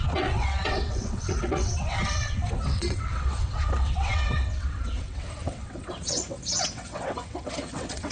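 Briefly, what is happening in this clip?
Chickens clucking.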